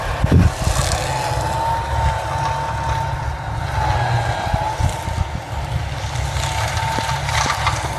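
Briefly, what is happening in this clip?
Distant John Deere 7530 tractor's six-cylinder diesel working steadily while driving a Teagle topper cutting rushes, heard as a low drone with a steady whine that wavers slightly in pitch.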